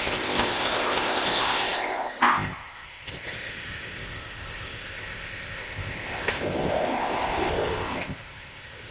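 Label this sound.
car engine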